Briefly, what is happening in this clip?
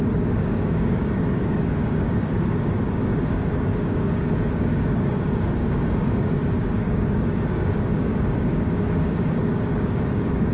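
Steady low cabin drone of an Airbus A220 in flight, heard inside the cabin at a window seat: rushing airflow over the fuselage blended with its Pratt & Whitney PW1500G geared turbofans.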